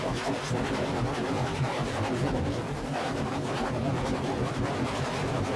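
A commercial's soundtrack garbled by audio effects into a steady, dense, harsh noise with no words that can be made out.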